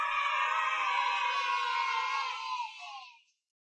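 A group of children cheering and shouting together in one sustained "yay", fading out after about three seconds.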